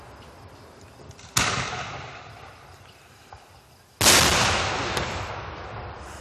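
Aerial fireworks shells bursting: two loud booms, about two seconds apart and the second the bigger, each followed by a long rumbling echo that slowly fades. A short high hiss comes near the end.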